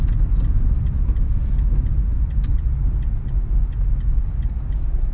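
Campervan engine and road rumble heard from inside the cab as it drives slowly, with faint ticks repeating at a steady rate.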